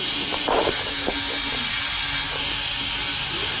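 Steady background hiss, with a brief noise a little under a second in and a single click shortly after.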